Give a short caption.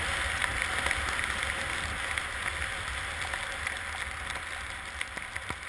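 Steady rush of wind buffeting the camera microphone and skis hissing over snow during a straight, no-turn tuck down a ski run.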